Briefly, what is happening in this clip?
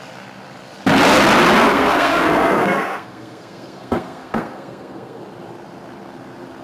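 2.75-inch rockets launching from an MD 530F Cayuse Warrior helicopter.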